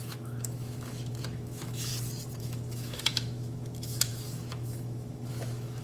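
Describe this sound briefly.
A square of origami paper being folded and creased by hand into blintz folds: scattered rustles and short sharp crackles as the paper is turned and pressed flat, over a steady low hum.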